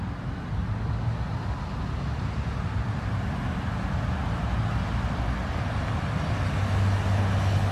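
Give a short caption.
Road traffic on a wide multi-lane road: a steady rush of tyres and engines with a low engine hum.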